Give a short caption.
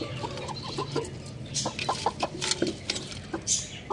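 Chickens clucking with short calls, with many scattered short sharp taps of beaks pecking at the ground and a clay pot.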